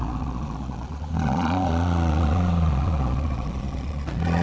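Mercedes-AMG G63's twin-turbo V8 revved twice while stationary, about one and a half seconds in and again near the end. It sounds through a reworked rear exhaust section with custom mufflers, the factory exhaust valves and Brabus side-exit tips. Each rev climbs quickly and then falls away slowly.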